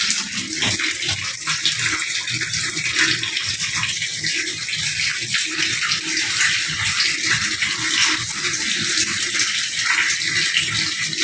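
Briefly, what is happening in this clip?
Crackling and rustling as a hand breaks apart the resin-and-wax shell of a stingless bee nest, over a steady hiss.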